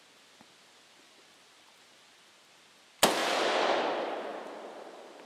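A single Ruger Mini-14 rifle shot, firing a tracer round, about three seconds in. The report echoes through the forest and dies away over about two seconds.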